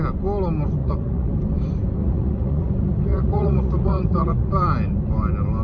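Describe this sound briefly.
Steady low road and engine rumble of a car heard from inside its cabin while driving.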